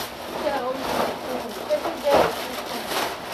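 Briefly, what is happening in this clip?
Indistinct voices of several people talking in a room, with rustling and tearing of gift wrapping paper as presents are unwrapped.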